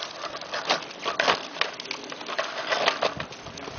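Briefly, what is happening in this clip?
Child's plastic tricycle and a small training-wheel bike rolling along a concrete sidewalk, hard wheels rattling and clicking steadily over the pavement.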